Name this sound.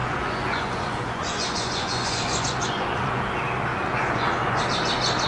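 bird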